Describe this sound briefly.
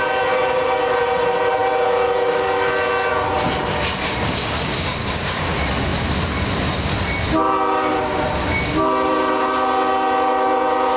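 CSX SD40-2 and SD60 diesel-electric locomotives pass close, with the engines running as a steady low rumble and the wheels clattering on the rails.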